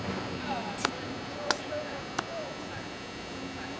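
Spectators talking, with three sharp, evenly spaced clicks about two-thirds of a second apart, starting about a second in.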